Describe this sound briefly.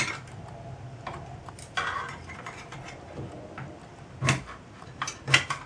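Irregular metallic clicks and taps as a small screwdriver and screws work against the painted steel plates of a model traction engine while its floor plate is screwed on.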